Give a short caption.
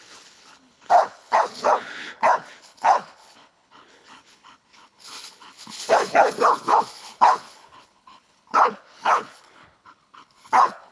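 Bull terrier barking in short, sharp volleys, about a dozen barks in groups of two to five with quieter gaps between.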